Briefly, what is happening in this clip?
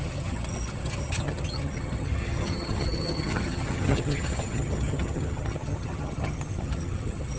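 A vehicle driving slowly over a rough dirt track, heard from inside the cab: a steady low engine and road rumble with scattered rattles and clicks from the body.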